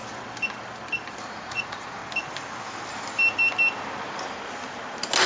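RVLIBRO keyless RV door lock keypad giving a short high beep with each button press, five presses about half a second apart, then a quick triple beep as the code is entered. Near the end come two loud clicks from the lock's handle and latch being worked.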